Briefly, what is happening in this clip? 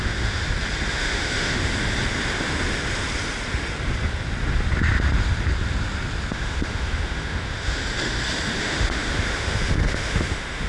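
Lake Superior breakers washing over shoreline rocks.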